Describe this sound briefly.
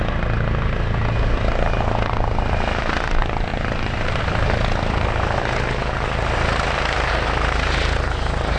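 Airbus Helicopters EC135 P2 hovering low and air-taxiing close by: its twin turboshaft engines and its rotors, with a steady low rotor drone under turbine and Fenestron tail-rotor whine.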